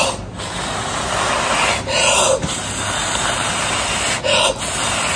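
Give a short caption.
A person blowing long steady breaths through the mouth onto wet pouring paint to spread it into a bloom.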